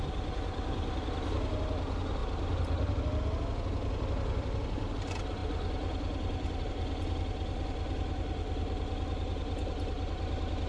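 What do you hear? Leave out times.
Honda X-ADV's 745 cc parallel-twin engine running steadily at low road speed.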